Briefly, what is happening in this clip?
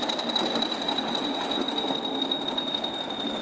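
English Electric Class 40 diesel locomotive moving off slowly, its 16-cylinder engine running under a continuous high turbocharger whistle, the sound the class is nicknamed 'whistlers' for.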